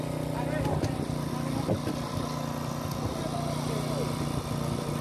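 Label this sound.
boat engine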